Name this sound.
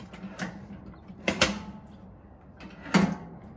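grill latch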